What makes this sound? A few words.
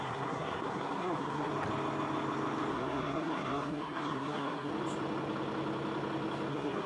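semi truck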